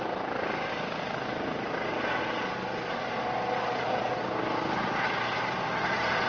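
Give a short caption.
Eurocopter EC135T2+ twin-turbine helicopter with a Fenestron ducted tail rotor hovering low during its landing, the rotor and turbine noise steady and growing gradually louder as it comes closer.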